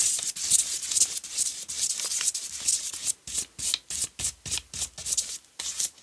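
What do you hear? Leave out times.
White gesso being spread over a paper journal page in many quick rubbing strokes.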